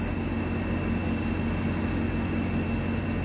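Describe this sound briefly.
Magnetic drill's electric motor running steadily with a low hum as its twist bit cuts into a steel block.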